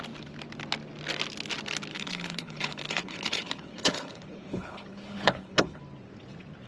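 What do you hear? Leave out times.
Rustling and sharp clicks of fishing tackle being handled by hand.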